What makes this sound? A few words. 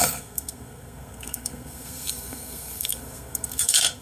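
man's voice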